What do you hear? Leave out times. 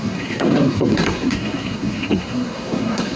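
Irregular hollow knocks and scrapes against a small boat's hull as someone shifts about in it at the water's edge.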